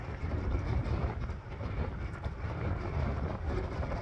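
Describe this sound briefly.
Electric scooter riding along on asphalt: a steady rumble and rattle from its small wheels on the road surface, mixed with wind buffeting the microphone.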